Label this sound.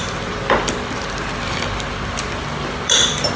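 dishes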